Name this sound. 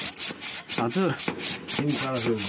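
hacksaw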